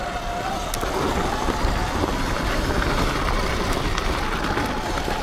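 Sur-Ron electric dirt bike being ridden: wind buffets the microphone with a heavy rumble, and the electric motor's whine wavers in pitch above it, fading and coming back near the end.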